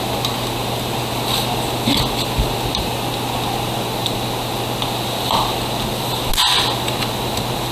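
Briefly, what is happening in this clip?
Irregular sharp plastic clicks and snaps as a power bank's tightly latched plastic casing is pried apart by hand with a flat tool.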